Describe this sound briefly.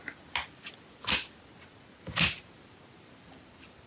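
Small craft scissors snipping foam mounting tape into squares while the pads are placed on cardstock.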